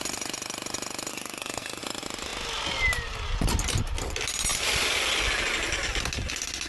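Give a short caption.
Electric demolition breaker hammering continuously into old concrete foundation that is 300 mm thick and reinforced with steel mesh.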